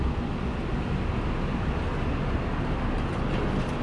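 Steady street ambience of a busy city road: a continuous low rumble of passing traffic.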